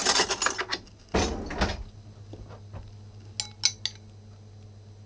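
Kitchen handling noise and clatter, then a few sharp clinks of a metal spoon against a ceramic bowl about three and a half seconds in. A steady low hum starts about one and a half seconds in.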